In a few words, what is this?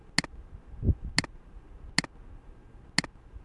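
clicks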